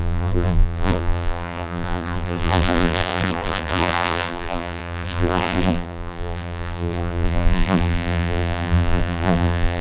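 Wind and water noise on a small boat's open deck, with a rumble under it, and a cluster of knocks and clatter in the middle.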